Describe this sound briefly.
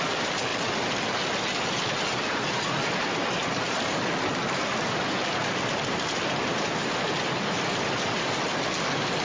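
Tsunami floodwater surging through a town: a steady, even rushing hiss like heavy rain.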